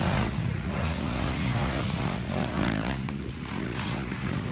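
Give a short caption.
Several dirt bike engines revving up and down, pitch rising and falling quickly as riders race past through ruts and over jumps.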